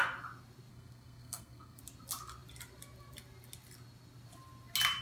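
An egg being knocked against the rim of a small ceramic bowl, a couple of sharp taps at the start, then faint scattered clicks and crackles as the shell is pulled apart. A brief louder scrape about four and a half seconds in.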